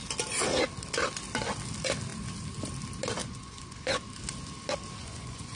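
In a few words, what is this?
spatula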